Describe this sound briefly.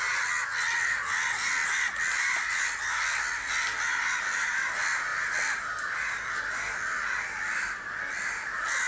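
Many crows cawing at once in a dense, continuous chorus of harsh calls: the alarm crows raise around an injured crow fallen to the ground.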